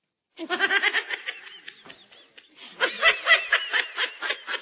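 People laughing in quick, high-pitched pulses, starting about half a second in and growing louder about three seconds in.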